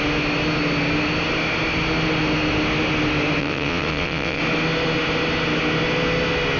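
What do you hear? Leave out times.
SYMA X5HC-1 quadcopter's small motors and propellers whining right at the onboard camera's microphone. Their pitch wavers up and down as the drone works to hold its position and drift in the wind.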